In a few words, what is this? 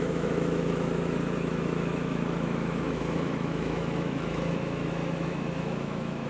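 snowblower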